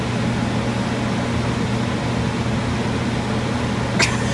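Two portable air-mover blower fans running steadily, an even rush of air over a low hum, blowing to dry out a water-soaked floor. A brief click about four seconds in.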